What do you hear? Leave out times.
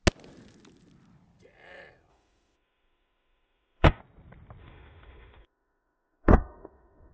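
.22 LR rifle shots at a CO2 cartridge target.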